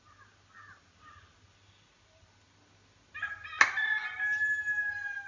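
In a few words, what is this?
rooster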